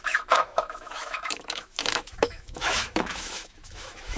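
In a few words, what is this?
nail gun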